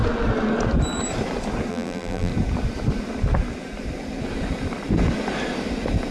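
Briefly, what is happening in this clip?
Specialized Turbo Levo e-mountain bike ridden over rough trail, with wind buffeting the microphone of a chest-mounted action camera and a steady run of irregular low thumps and rattles from the bike.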